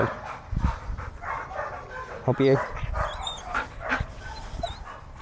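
A Belgian Malinois barks once, short and loud, about two seconds in, amid fainter outdoor sound.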